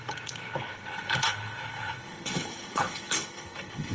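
A few faint, sharp clicks and knocks, a second or two apart, over quiet room tone.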